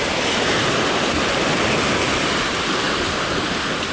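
Ocean surf breaking and washing up the sand in a steady wash, with wind buffeting the microphone.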